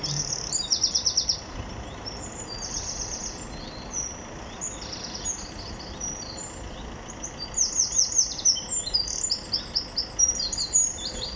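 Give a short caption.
Songbirds singing, with bursts of rapid high trills coming and going over a low background hum.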